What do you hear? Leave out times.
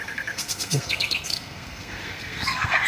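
Birds chirping.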